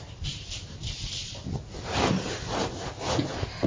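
Dish-towel fabric and fibre stuffing rustling and rubbing as a stuffed cushion cover is handled, with a single thump near the end.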